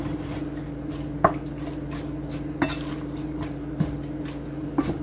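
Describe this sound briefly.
A utensil stirring collard greens in a steel pot: scattered clinks and knocks against the pot, about six in all.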